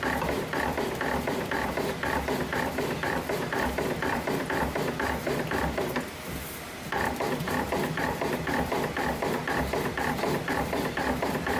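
Hand-operated bat-rolling machine clicking rapidly and evenly, about four to five clicks a second, as a composite softball bat is rolled under pressure to break it in. The clicking stops for about a second midway, then resumes.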